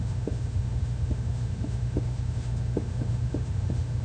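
Dry-erase marker squeaking on a whiteboard in short, separate strokes, about eight of them, as figures are written. A low steady hum runs underneath.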